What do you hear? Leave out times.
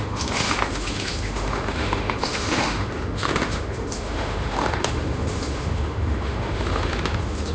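Water spattering and dripping onto the ground in irregular spurts as a wet microfiber cloth is twisted and wrung out by hand.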